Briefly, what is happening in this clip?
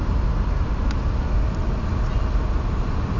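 Electric overhead hoist running steadily as it lifts a cylinder head off a Cat 3406B diesel block: a continuous low hum, with a few faint clicks.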